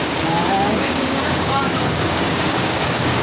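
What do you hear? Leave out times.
Steady rain, an even hiss throughout, with faint voices talking in the background.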